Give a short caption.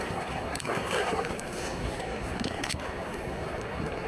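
Shallow river water running steadily around rocks and the wader's legs.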